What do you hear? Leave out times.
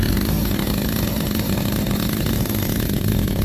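Stihl MS211 chainsaw's small two-stroke engine idling steadily on its first runs after a restoration and carburetor adjustment, running evenly.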